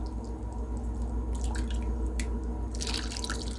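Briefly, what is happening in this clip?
Hot broth poured from a ladle into a bowl of food, dripping and splashing, with a few light clicks scattered through, over a steady low hum.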